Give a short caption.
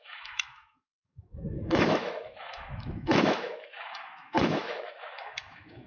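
Shadow Systems DR920 9mm pistol firing about fourteen single shots, each ringing out briefly. The first few are unevenly spaced.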